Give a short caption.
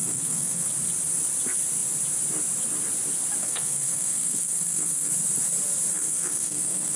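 Steady, high-pitched summer insect chorus from a Florida marsh, with occasional short bird calls.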